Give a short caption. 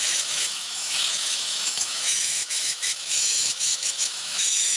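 Angle grinder grinding down the weld beads on a steel horseshoe letter: a steady high hiss broken by frequent brief dips as the disc bites and lifts off the metal.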